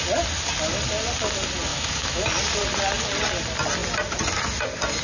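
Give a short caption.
Metal spatula scraping and clacking on a large flat griddle while egg fried rice is stir-fried, over a steady sizzle.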